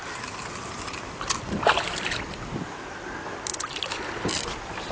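Water sloshing against the side of an anchored small boat, with a few short splashes from a hooked bass thrashing at the surface, mostly in the middle and second half.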